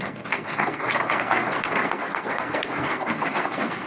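Audience applauding, with a few louder single claps in the middle.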